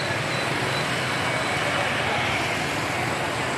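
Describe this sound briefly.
Dense motorbike traffic running past on a city road, a steady mix of many small engines.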